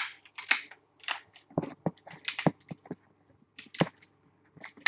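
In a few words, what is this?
clicks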